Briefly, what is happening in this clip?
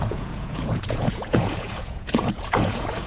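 Water lapping and splashing irregularly against the hull of a small boat at sea, over a steady low background.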